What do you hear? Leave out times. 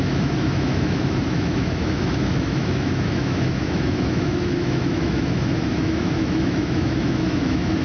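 Steady cabin noise inside a Boeing 787-10 airliner on the ground before takeoff: the jet engines at idle and the cabin air system make a low, even hum and rumble.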